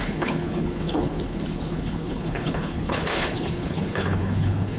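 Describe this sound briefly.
Eating sounds: a fork scraping and clicking through food in foam takeout containers, with chewing, as irregular short clicks and scrapes.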